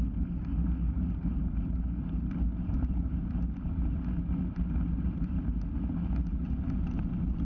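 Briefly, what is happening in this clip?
Steady wind buffeting on the microphone of a bike-mounted camera moving fast, over tyre rumble on a dirt and leaf-covered track, with scattered small clicks from the ground.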